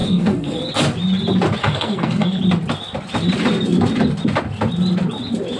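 Domestic pigeons cooing in a loft, with low wavering coos throughout, over rapid high chirps from small birds. A single sharp click comes about half a second in.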